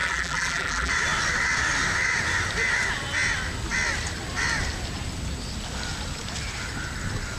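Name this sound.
crow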